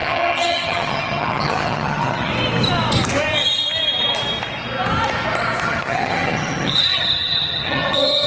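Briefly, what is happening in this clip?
A basketball being dribbled and sneakers squeaking on a gym's hardwood court, with voices ringing in the hall.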